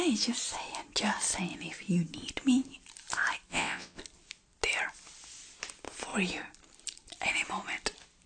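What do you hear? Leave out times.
A woman whispering close to the microphone in short phrases with brief pauses.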